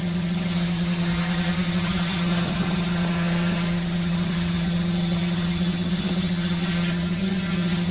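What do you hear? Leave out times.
Ironman carbon-fibre quadcopter's electric motors and carbon-fibre props whirring steadily in flight.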